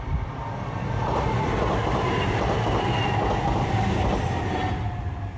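Kintetsu Minami-Osaka Line electric train passing the level crossing, its wheels clacking over the rail joints in a quick run of knocks that swells and then fades. The crossing's warning bell rings steadily underneath.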